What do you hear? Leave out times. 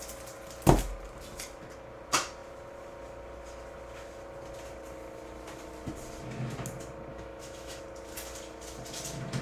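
Scattered sharp clicks and knocks of cardboard boxes and card supplies being handled on a tabletop.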